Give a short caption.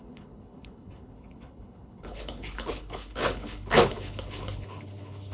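Dishes being washed by hand in a stainless steel sink.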